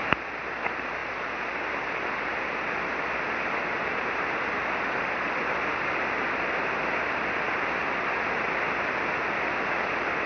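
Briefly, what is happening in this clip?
Steady hiss and static from a single-sideband ham radio receiver with no station coming through: the other station has dropped off the air.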